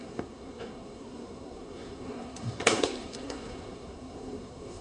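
Steady electrical hum with a few faint clicks, and a short knock and rustle of handling about three seconds in.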